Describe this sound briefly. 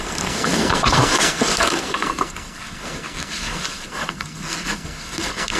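Water splashing and sloshing as a hooked crucian carp is brought to the surface and landed.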